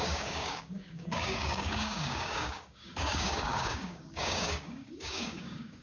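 Handfuls of rice grains, some still in the husk, stirred and let fall back onto a woven mat: a dry rattling hiss in about four bursts, weaker near the end.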